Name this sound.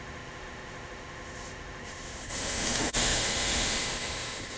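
hiss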